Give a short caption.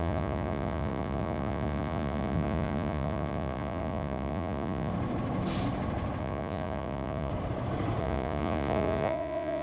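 Fire engine pulling out with its diesel engine running and a few sharp clicks.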